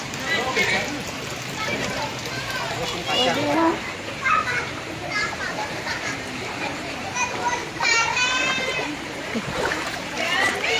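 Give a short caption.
Children's voices and calls with water splashing as people wade through thigh-deep floodwater.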